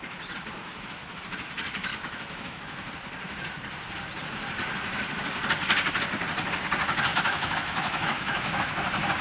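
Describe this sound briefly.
Steam locomotive working a passenger train past, its wheels and the coaches clattering over the rail joints.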